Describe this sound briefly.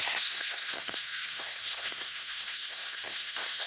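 Strips of chopped banana flower sizzling in hot oil in a kadai: a steady, loud frying hiss, with light scrapes as they are stirred.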